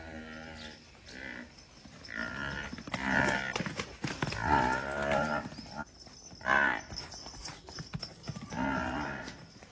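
Buffalo calf mooing about five times, some calls long and drawn out, one short call just past the middle.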